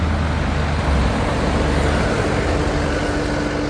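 John Deere 331G compact track loader's diesel engine running steadily, a low even rumble.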